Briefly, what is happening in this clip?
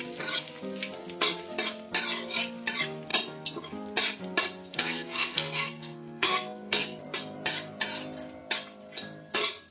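A spatula stirs and scrapes a metal wok in many quick strokes while whole spices (bay leaves, dried red chillies and panch phoron) sizzle in hot oil.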